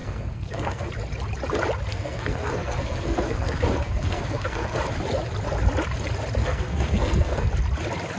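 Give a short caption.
Small lake waves lapping over the wet wooden planks of a dock, a continuous run of small, irregular splashes and trickles as the water washes up and drains back.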